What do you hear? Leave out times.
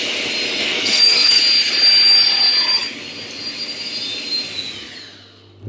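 Felder table saw with a 60-tooth crosscut blade running with a high whine.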